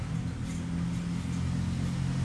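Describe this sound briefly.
Steady low mechanical hum of a running motor or engine, with a few faint light clicks of a metal spoon scooping flour in a bowl.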